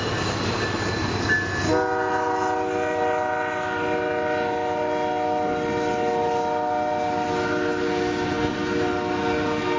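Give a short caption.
Diesel locomotive's multi-note air horn sounding four blasts.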